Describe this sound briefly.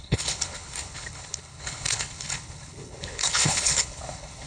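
Hand secateurs snipping through Russian vine stems, a few sharp clicks over the rustle of leafy stems being pulled and handled.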